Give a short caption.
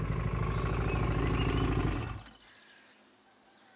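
Birds chirping and calling repeatedly.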